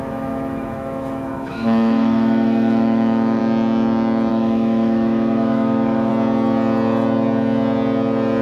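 Cruise ship MSC Orchestra's horn sounding as she sets sail from harbour: a weaker, wavering tone for about two seconds, then a loud, steady long blast that holds.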